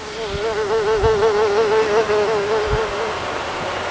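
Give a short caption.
A buzzing insect: a wavering buzz with a quick, regular wobble in pitch.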